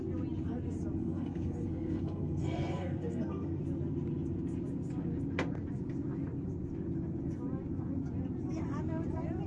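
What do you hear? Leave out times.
Steady low hum and rumble inside an aerial tramway cabin as it travels.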